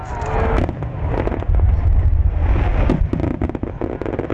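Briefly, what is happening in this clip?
Fireworks display: many sharp bangs in quick, irregular succession from bursting aerial shells and salvoes, over continuous crackling and a low rumble.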